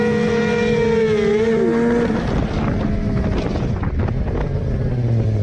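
Sport motorcycle engine held at steady high revs during a burnout, wavering briefly, then cutting off about two seconds in as the bike goes down, followed by scraping and clattering of the bike sliding on the road. Near the end a lower engine note falls steadily in pitch.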